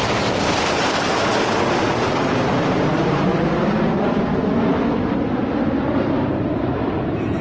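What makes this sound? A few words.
jet aircraft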